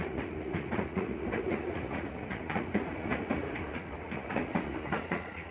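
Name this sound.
train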